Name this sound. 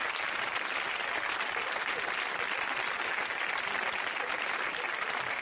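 audience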